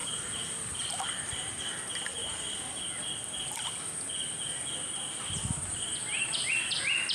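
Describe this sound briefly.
Outdoor insect chorus: a steady high-pitched buzz over a chirping insect pulsing in runs.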